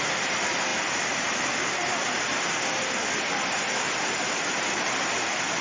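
The Rain Vortex, an indoor waterfall pouring from a glass dome roof into a basin, makes a steady, even rushing of falling water.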